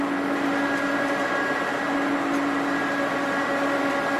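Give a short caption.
Ring rolling machine running as it rolls a red-hot steel ring.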